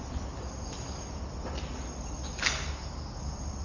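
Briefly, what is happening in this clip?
Insects chirring steadily at a high pitch over a low steady rumble.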